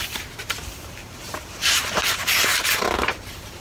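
Pages of a paperback picture book being flipped and turned by hand, the paper rustling with a few light clicks, loudest from about two seconds in.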